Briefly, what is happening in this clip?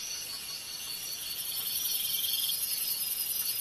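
Night insects chirping: a steady, fast-pulsing high trill.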